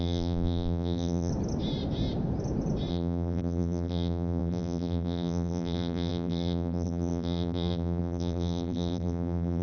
Soundscapes > Nature
AMBAlpn RaeLakes Cicadas, Birdsong, Distant Wind 02 ShaneVincent PCT25 20250708
General alpine lake ambience. Birds, cicadas, mountain wind This recording, along with the others in this pack, were taken during a 50-day backpacking trip along a 1000 mile section of the Pacific Crest Trail during the summer of 2025. Microphone: AKG 214 Microphone Configuration: Stereo AB Recording Device: Zoom F3 Field Recorder
afternoon, birds, cicadas, field-recording, wind